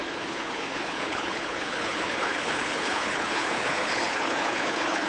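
British Rail Class 37 diesel locomotive passing close by with its train, engine running and wheels rumbling on the rails. The sound grows louder over the first couple of seconds as the locomotive draws level, then holds steady.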